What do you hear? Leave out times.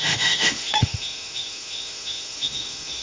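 Hand pruning saw cutting through a peeled wooden pole in quick back-and-forth strokes.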